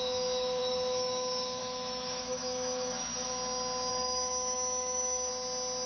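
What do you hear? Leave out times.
CNC mill's endmill cutting aluminium plate: a steady high-pitched machining whine made of several fixed tones over a hiss.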